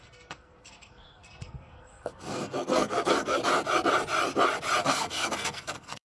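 Ice scraper scraping frost off a car windscreen, heard from inside the car through the glass. Faint at first, then rapid rasping strokes of about three a second from roughly two and a half seconds in, which stop abruptly near the end.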